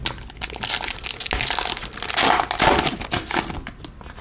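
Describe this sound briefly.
A Donruss trading card pack wrapper being torn open and crinkled by hand.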